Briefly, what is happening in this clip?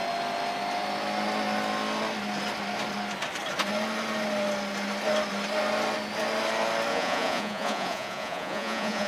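Rally car's engine running hard at stage speed on a gravel forest road, heard from inside the cabin. Its note shifts and dips several times with throttle and gear changes, over a steady road noise with scattered sharp clicks of stones striking the car.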